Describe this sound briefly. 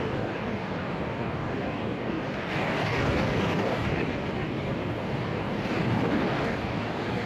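Small waves breaking and washing up a sandy beach, the surf rising and falling with each wave.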